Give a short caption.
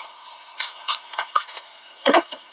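Torn magazine paper strips being handled, glued and pressed down.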